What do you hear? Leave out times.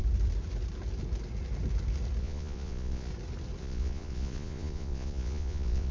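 Steady low rumble of a car driving, road and engine noise as heard from the moving vehicle.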